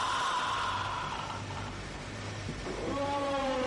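Drawn-out, eerie pitched tones that slowly glide downward, over a steady low hum. One fades out about one and a half seconds in, and a new one rises in near three seconds and then sinks slowly.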